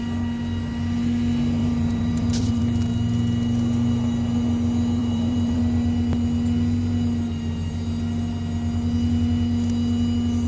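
A vehicle engine idling: a steady low hum with a fine rapid pulse underneath, and a brief crackle about two and a half seconds in.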